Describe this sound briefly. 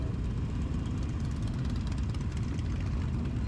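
Motorcycle engines running steadily: a loud, continuous low rumble.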